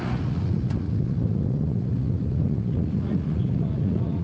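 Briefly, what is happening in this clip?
Steady low rumble of a vehicle driving down a winding road, road and wind noise.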